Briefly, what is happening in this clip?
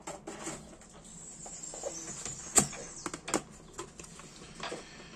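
Scattered light clicks and knocks of a clear plastic compartment box of small spare parts being handled and set down on a workbench.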